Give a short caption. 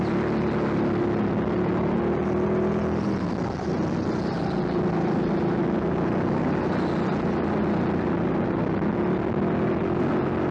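Go-kart engine running continuously as the kart laps the track, its pitch wavering gently up and down with the throttle through the corners.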